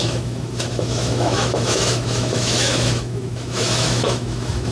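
Cardboard costume head scraping and rustling in bursts as it is pulled on over the head and adjusted, with a sharp knock a little before the end.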